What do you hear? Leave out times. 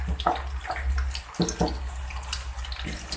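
Hot oil sizzling in a wok as coated wedges deep-fry.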